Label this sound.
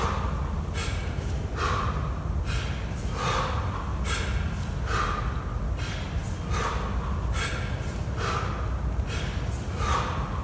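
breathing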